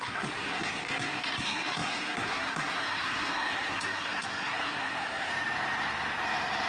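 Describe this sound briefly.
Outdoor construction-site sound: machinery running steadily.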